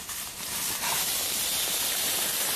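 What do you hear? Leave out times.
Crinkly rustling of gear bags and a down sleeping bag being handled and pulled out, coming and going with brief lulls.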